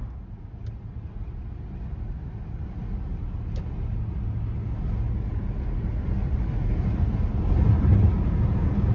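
Car road and engine noise heard from inside the cabin at highway speed: a steady low rumble that dips briefly near the start and grows louder in the second half.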